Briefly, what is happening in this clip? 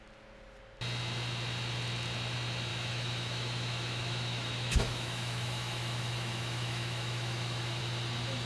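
Steady machine hum with a low drone and a faint high whine.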